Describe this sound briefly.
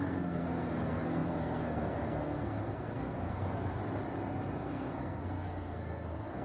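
Bajaj Pulsar 220F's single-cylinder engine running at low road speed, about 25 to 35 km/h, its note rising and falling slightly with the throttle.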